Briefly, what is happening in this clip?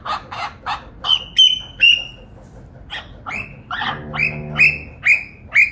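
Albino cockatiel giving runs of short, sharp, repeated calls.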